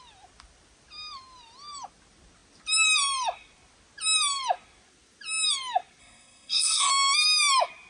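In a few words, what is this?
elk call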